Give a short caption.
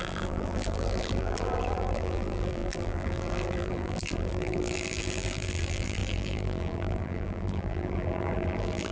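A boat motor running steadily, a low rumble with a few steady humming tones, with several short sharp clicks over it.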